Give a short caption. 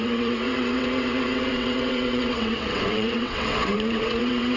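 Off-road racing mini buggy's engine running hard, heard from on board.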